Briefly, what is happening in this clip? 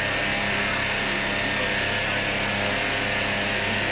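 Small EasyAcc high-velocity DC desk fan running, its motor giving a steady low electric hum.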